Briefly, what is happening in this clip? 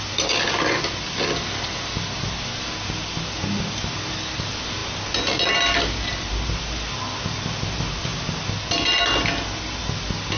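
Palm-fruit fritters deep-frying in hot oil in a cast-iron kadai, a steady sizzle.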